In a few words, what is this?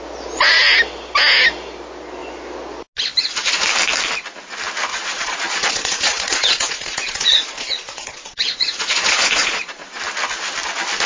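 sheep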